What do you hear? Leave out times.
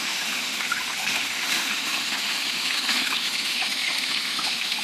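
Small woodland brook trickling and splashing over a little drop between tree roots: a steady babble of running water.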